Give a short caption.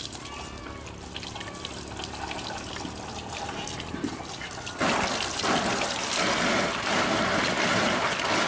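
Scraping, rustling and small clicks of hands clearing caked dirt and debris out of an old motorcycle's under-seat compartment.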